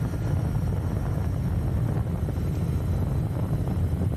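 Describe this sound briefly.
Royal Enfield Continental GT 650's parallel-twin engine running at a steady cruise, with wind buffeting the camera microphone.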